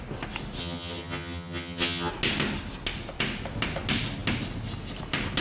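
Chalk writing on a blackboard: a run of short, irregular taps and scrapes as the words are written out.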